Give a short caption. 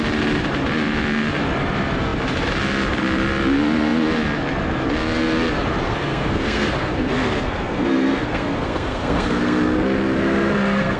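Dirt bike engine running under load on a trail, its pitch rising and falling again and again as the throttle is opened and eased off.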